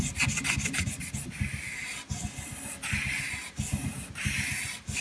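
Aluminum oxide sandpaper rubbed quickly back and forth by hand over a carbon bicycle rim's brake track, a faint rapid scratching that stops just before the end. It is scraping off gummed-up brake pad material and ridges to leave the braking surface smooth.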